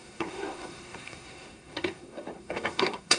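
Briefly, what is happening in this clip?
Metal clicks and clatter from a workbench vise's steel screw and nut being worked by hand.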